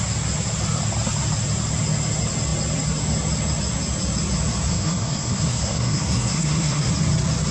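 Steady outdoor chorus of insects, a continuous high-pitched trill with a faster pulsing note beneath it, over a low steady rumble. The sound drops out for a split second right at the start.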